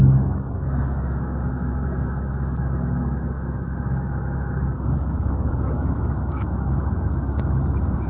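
Steady low drone of a sailing yacht's engine running under way, with the rush of water along the hull.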